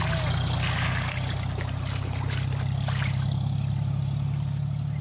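Water splashing as it is bailed out of a shallow canal with a metal plate, a few throws in the first three seconds, over a loud, steady low engine-like hum.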